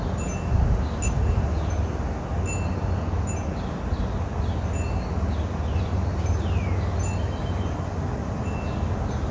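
Small birds chirping: short high chirps scattered throughout and one falling whistle about six and a half seconds in, over a steady low rumble.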